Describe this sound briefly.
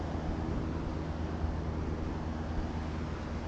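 Steady wind on the microphone mixed with the wash of small surf on a flat sandy beach, with a faint low steady hum underneath.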